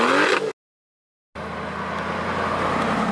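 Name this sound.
car engine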